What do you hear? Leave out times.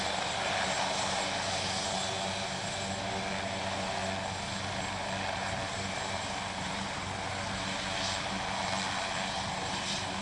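Maryland State Police AgustaWestland AW139 helicopter running on the ground with its main rotor turning: a steady turbine whine over continuous rotor and engine noise.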